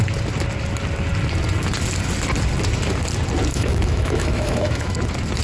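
Meadow grass fire crackling, with irregular sharp pops scattered over a low steady rumble.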